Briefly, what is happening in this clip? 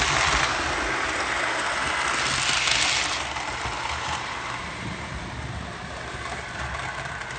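Mehano HO-scale 2-10-2 steam locomotive model running on the layout track, its small electric motor and wheels making a steady running noise.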